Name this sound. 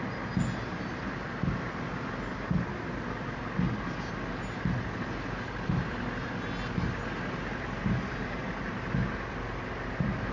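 bass drum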